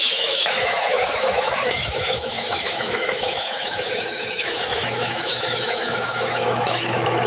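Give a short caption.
Benchtop belt-and-disc sander running while small wood pieces are sanded on its belt: a steady hiss of abrasive on wood.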